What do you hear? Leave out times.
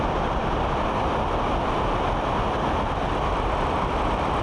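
Microlight trike in level flight: its engine and pusher propeller run steadily under heavy wind rush on the wing-mounted camera's microphone.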